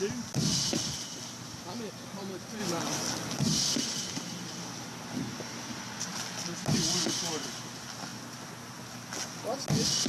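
A medicine ball slammed into a concrete wall four times, about three seconds apart, each sharp smack followed about half a second later by a softer knock as the ball comes back off the wall.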